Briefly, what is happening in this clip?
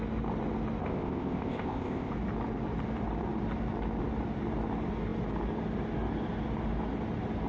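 Steady distant city traffic noise with a constant low hum underneath.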